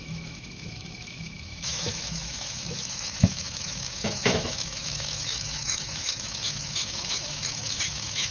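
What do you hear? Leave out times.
Spaghetti and sliced sausages frying in a pan while being stirred with a wooden spatula.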